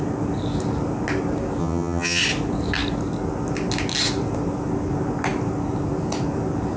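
A clear plastic protective case being pressed and snapped onto the plastic back of a Samsung Galaxy A52: a few quiet clicks and two short, louder plastic rustles, over a faint steady hum.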